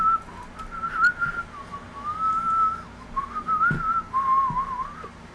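A person whistling a wandering tune with the lips, a clear pure tone in about five short phrases separated by brief pauses.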